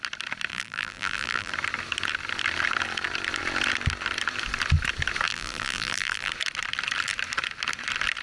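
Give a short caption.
Dirt bike engine running while riding a rough, muddy trail, heard under a dense, constant crackling hiss, as picked up by a camera on the bike or rider.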